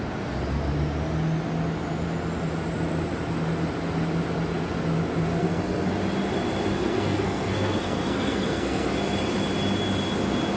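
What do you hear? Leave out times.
Korail RDC Mugunghwa diesel railcar train pulling in with brakes and wheels squealing.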